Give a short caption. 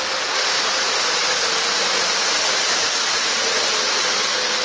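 Model train running on its track loop: a steady whir and rush of wheels on rails and electric motor with a faint steady tone.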